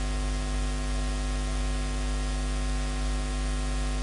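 Steady electrical mains hum with a ladder of overtones, picked up on the voice-over microphone.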